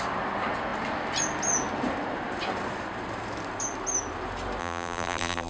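Small aviary finches giving a few short, high chirps, two of them in quick pairs, over a steady background hiss.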